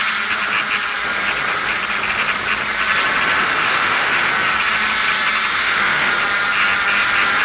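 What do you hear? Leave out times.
DJI F550 hexacopter's six electric motors and propellers running in flight, a loud, steady whine of several close pitches heard from the camera on board.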